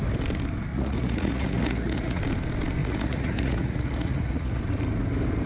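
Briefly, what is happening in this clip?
Yamaha R15 V3's single-cylinder engine running under way, mixed with heavy wind rumble on the microphone.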